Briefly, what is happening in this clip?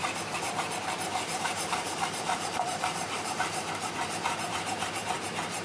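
Chef's knife rapidly chopping raw meat on a bamboo cutting board, mincing it finely: long runs of fast knocks on the wood.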